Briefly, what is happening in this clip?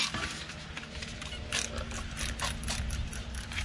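Trigger spray bottle squirting soapy water into a mountain-bike tire.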